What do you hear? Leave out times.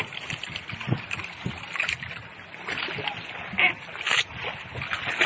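Water splashing and slapping irregularly against the side of a small fishing boat as a hooked tuna thrashes alongside and is gaffed, with scattered knocks on the hull and gunwale.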